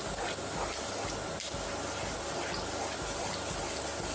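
Wooden spatula stirring a thick sauce of melting mozzarella and cream in a pan, giving soft wet stirring sounds, with a sharp tick about one and a half seconds in.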